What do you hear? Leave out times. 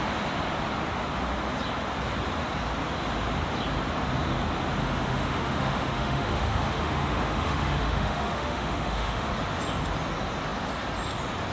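Steady road traffic: cars and other vehicles passing on a town street, a constant wash of tyre and engine noise with a low hum that swells and fades as vehicles go by.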